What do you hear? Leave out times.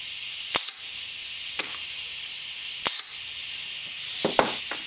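Steady hiss of compressed air leaking from a worn air-hose coupler.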